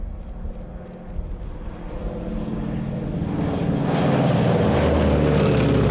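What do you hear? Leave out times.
Lisunov Li-2's two Shvetsov ASh-62IR nine-cylinder radial engines running as the airliner flies past low.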